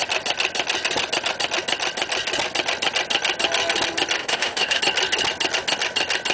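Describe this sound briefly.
1-1/2 hp Judson hit-and-miss stationary engine, built by Stover and converted to Wico magneto and spark-plug ignition, running.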